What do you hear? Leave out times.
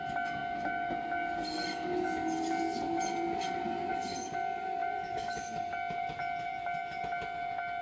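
Japanese level-crossing alarm bell ringing steadily in rapid repeated dings.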